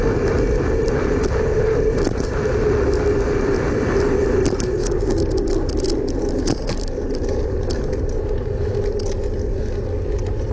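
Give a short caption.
A vehicle driving along a concrete road, heard from a camera mounted low on it: steady engine hum and heavy road rumble.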